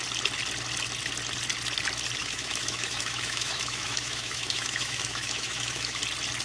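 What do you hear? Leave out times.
Small garden pond waterfall: water trickling and splashing down stacked stone ledges into the pond, a steady, even splashing with no change.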